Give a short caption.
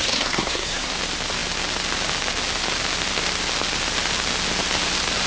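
Hiss and crackle of an old film soundtrack, with scattered clicks and pops over a low steady hum.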